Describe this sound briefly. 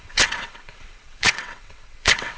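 Paintball marker firing single shots.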